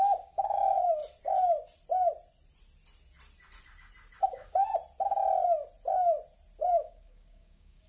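Spotted dove (tekukur) cooing: two phrases of five notes each, two short coos, one long drawn-out coo, then two shorter arched coos, with a pause of about two seconds between the phrases.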